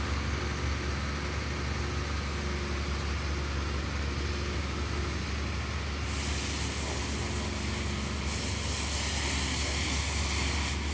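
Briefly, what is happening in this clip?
1991 International asphalt patch truck's engine running as the truck drives.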